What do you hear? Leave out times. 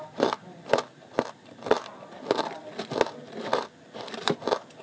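Hard, dry clay lumps being bitten and chewed close to the microphone.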